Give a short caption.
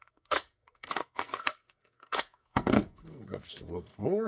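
Cordless driver running in short bursts, its pitch sliding up and down as it drives screws into the mounting hardware of a Kydex holster. Between the bursts come clicks and taps as the plastic shell and small parts are handled.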